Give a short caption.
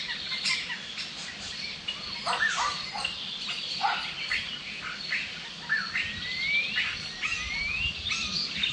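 Several songbirds singing and chirping over one another in short trills and whistles, with a faint steady high trill of crickets underneath.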